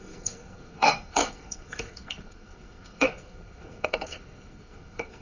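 A spoon knocking against a glass jar while scooping out a chunky tomato mixture: a few separate sharp clinks, the two loudest about half a second in, with fainter taps after.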